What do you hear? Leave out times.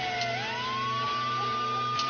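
Police van siren sounding one wail.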